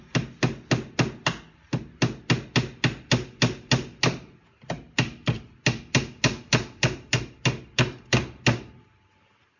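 Hammer driving nails into an OSB (chipboard) hive box: steady blows about three a second in three runs, with short breaks about two and five seconds in, stopping near the end.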